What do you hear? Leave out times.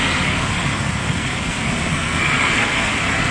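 Batter-coated banana fritter (pisang goreng) sizzling steadily in hot oil in an aluminium wok after being lowered in, with a low steady rumble underneath.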